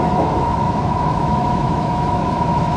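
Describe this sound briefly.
Cabin sound of an SMRT C651 Siemens train running along the line: a continuous rumble from wheels and track.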